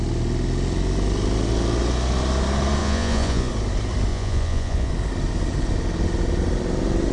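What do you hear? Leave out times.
BMW R 1200 GS Adventure's boxer twin engine pulling away and accelerating in the low gears.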